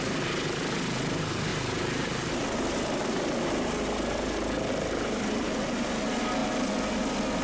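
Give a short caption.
Airbus H145 twin-turbine air ambulance helicopter lifting off and climbing away overhead: continuous rotor and turbine noise.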